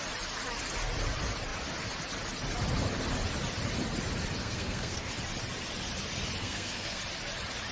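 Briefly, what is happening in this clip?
Torrential rain pouring onto a flooded street and trees, a steady dense hiss.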